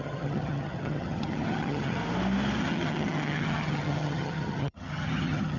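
Engine of a modified GAZ-69 off-road trial vehicle running hard under load as it crawls through mud and up a bank, growing louder in the middle. The sound drops out abruptly for an instant about four and a half seconds in.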